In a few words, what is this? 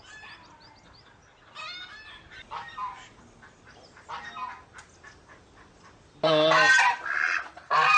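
goose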